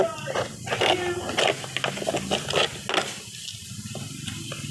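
Hard plastic parts of a toy construction vehicle clicking and knocking as they are worked with a screwdriver and handled, several sharp clicks in the first three seconds, then only a few faint ticks.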